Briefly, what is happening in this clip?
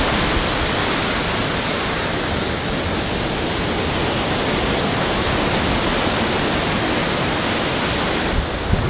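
Ocean surf breaking and washing up a sand beach: a steady rush of waves.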